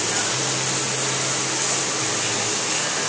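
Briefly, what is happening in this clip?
Steam shower cabin's body jets spraying water against the glass, a steady hiss.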